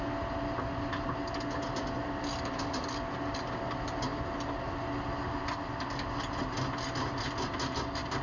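Ratchet wrench clicking in quick runs while loosening the 13 mm mounting bolts of a motor drive unit, over a steady machinery hum with a few held tones.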